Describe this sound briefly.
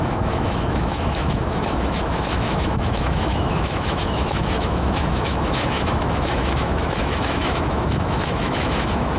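A garden machete drawn along a log like a drawknife, shaving off wood in many short, repeated scraping strokes to flatten the top of the log.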